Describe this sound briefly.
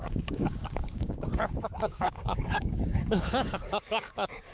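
Presa Canario grunting and growling in short, repeated bursts during rough play, with rubbing noise as the camera presses against its fur and the grass.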